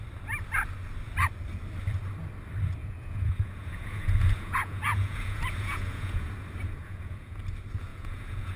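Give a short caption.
Skis sliding and scraping over snow during a downhill run, with wind rumbling on a helmet-mounted camera and a few short, sharp sounds now and then.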